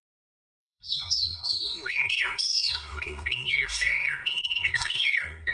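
White-rumped shama (murai batu) singing loudly, starting about half a second in: a rapid run of whistled phrases that swoop up and down in pitch.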